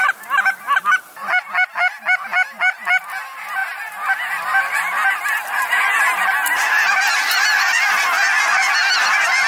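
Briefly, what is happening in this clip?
A flock of geese honking in flight.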